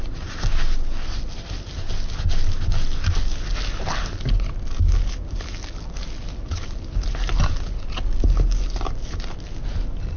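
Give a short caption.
Granulated sugar poured from a spoon onto mashed sweet potato paste in a glass bowl, in three short hissing pours.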